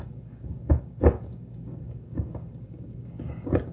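Gearwrench spring-loaded impact screwdriver pushed down by hand on a drywall screw: about half a dozen soft knocks from the driver's mechanism and the bit seating in the screw head, irregularly spaced, over a low steady hum.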